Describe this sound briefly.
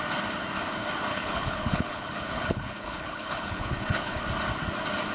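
Team Associated RC10B6.1D electric 1/10 buggy with an 8.5T brushless motor running laps on a dirt track, heard from a distance over a steady hum.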